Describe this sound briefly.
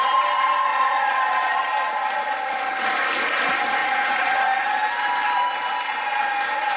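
Audience applauding, with voices heard over the clapping.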